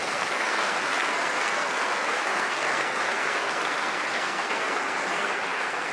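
Large audience applauding, a dense, steady clapping that begins to ease off near the end.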